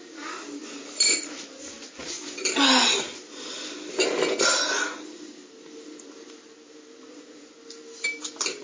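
Metal spoon clinking against a small porcelain bowl: one sharp clink about a second in and a few lighter taps near the end, with two longer noisy sounds around two and a half and four and a half seconds in.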